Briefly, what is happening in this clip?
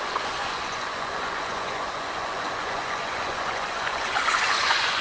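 Calm sea lapping gently at a sandy, pebbly shore, a steady soft wash of water.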